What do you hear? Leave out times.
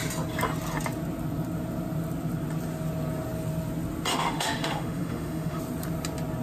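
Metal tongs clinking and scraping against an aluminium sauté pan as hamburger patties are turned in bubbling onion-and-mushroom gravy, in scattered short clanks.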